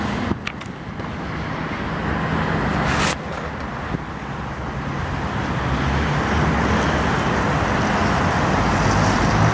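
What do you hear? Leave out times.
TEP70BS diesel passenger locomotive approaching with its train.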